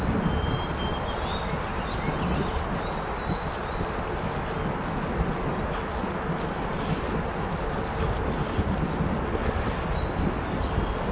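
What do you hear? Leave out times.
Bicycle tyres rolling on an asphalt trail with wind on the microphone, a steady rushing rumble. Short high chirps come and go over it.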